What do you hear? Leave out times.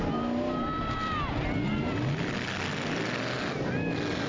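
Several demolition-derby truck engines revving up and down at once, over a steady noisy din.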